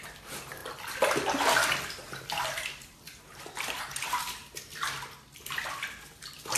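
Bathwater sloshing and splashing in a tub as a dachshund is held and washed in it, coming in irregular surges about once a second.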